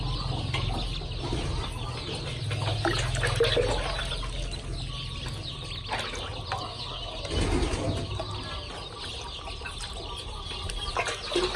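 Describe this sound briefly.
Ducklings peeping and paddling in shallow water in a metal basin, with small splashes and occasional sharp knocks.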